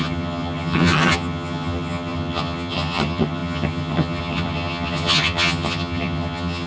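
Steady low background hum, with one brief loud rustle or knock a little over half a second in and faint scattered clicks.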